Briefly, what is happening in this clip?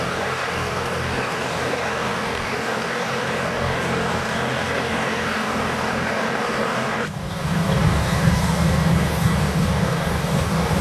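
Farm machinery engines running steadily, the sound of tractors at work in the field.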